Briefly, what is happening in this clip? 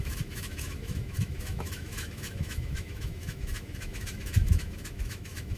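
A cat chewing cassava from a clear plastic tub, heard as a run of faint, quick, rhythmic clicks.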